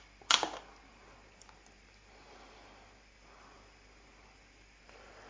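A single sharp click about half a second in, then faint room tone.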